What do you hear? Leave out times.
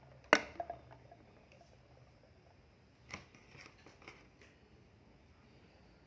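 Hard plastic toy sea animals being handled in a basin of water.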